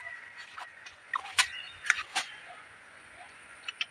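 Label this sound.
birds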